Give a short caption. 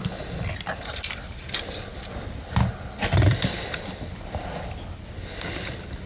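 Plastic LEGO bricks clicking and knocking as a piece is pushed into a hole in a LEGO puzzle box: scattered separate clicks.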